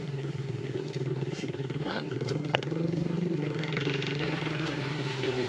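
Quad bike (ATV) engine running steadily at low revs, growing a little louder about halfway through as it comes nearer.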